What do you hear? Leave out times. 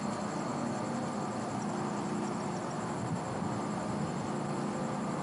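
Crickets chirping steadily in a continuous high pulsing trill, over a constant low hum.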